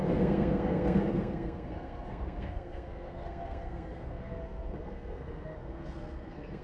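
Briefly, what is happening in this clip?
E233-1000 series electric train with Mitsubishi IGBT-VVVF traction equipment, heard from inside the car as it slows into a station.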